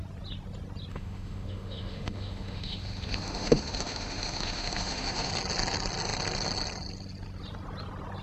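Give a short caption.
Powder fizzing in a glass of drink.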